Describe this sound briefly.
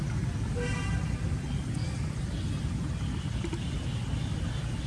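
Steady low rumble.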